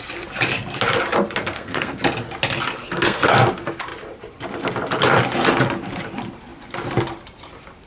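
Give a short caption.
Clicks, taps and rustles from white plastic telephone socket parts being handled, as the VDSL front plate is fitted back onto an NTE5 master socket, with the cables rubbing and shifting.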